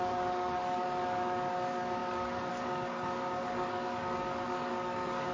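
Small electric motor of a homemade cable retractor running steadily as it turns a spool winding up a cord, giving an even whine of several pitches.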